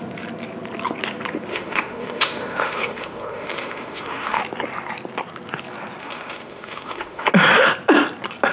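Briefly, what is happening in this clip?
Close-miked eating: biting into and chewing a piece of sauce-coated spicy fried chicken, with small wet crunches and mouth clicks.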